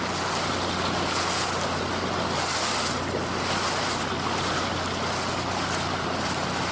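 Performance powerboat's engine idling along at no-wake speed, a steady low rumble, with water hissing and washing around the hull and wind on the microphone.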